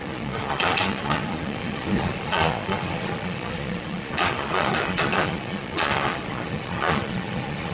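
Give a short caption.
Kobelco hydraulic excavator's diesel engine running steadily under load, with irregular clanks and scrapes as the bucket works earth and stones.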